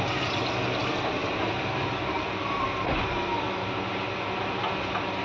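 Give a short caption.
Hot oil sizzling gently in a wok over a steady background hum.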